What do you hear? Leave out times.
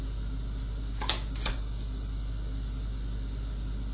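Steady low electrical hum, with four short soft swishes of tarot cards being handled and laid down.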